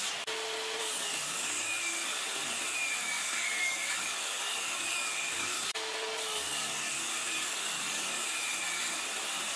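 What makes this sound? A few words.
table saw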